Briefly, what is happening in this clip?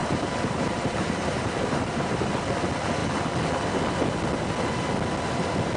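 Steady helicopter turbine and rotor noise heard from aboard a helicopter in flight, with a faint steady whine.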